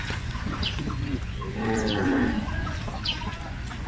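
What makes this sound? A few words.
cow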